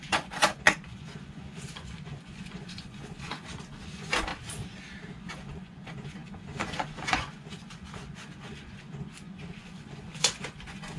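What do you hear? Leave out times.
Metal hand tools and sockets clinking and tapping against metal during motorcycle engine work. Scattered sharp clicks.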